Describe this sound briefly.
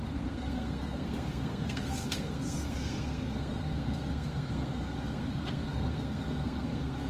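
Steady low rumble of background noise with a faint constant hum and a few faint clicks scattered through it.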